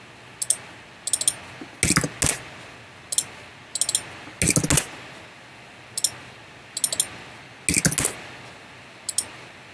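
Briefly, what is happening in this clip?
Computer keyboard keystrokes and mouse clicks in short clusters.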